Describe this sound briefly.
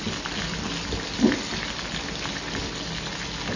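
Turmeric-marinated chicken pieces frying in hot oil in an aluminium wok: a steady sizzle, with scattered clicks and clinks of a knife and a metal spoon.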